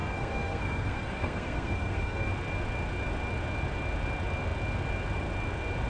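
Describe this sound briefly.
Steady cabin noise inside a powered Boeing 747 Shuttle Carrier Aircraft.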